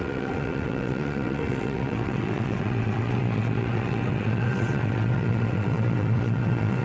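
Combine harvester running steadily while cutting wheat, heard from inside the cab: a continuous machine drone with several held hums. The low hum grows louder about halfway through.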